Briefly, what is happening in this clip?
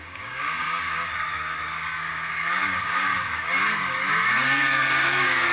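Snowmobile engine running under way, its pitch rising and falling with the throttle.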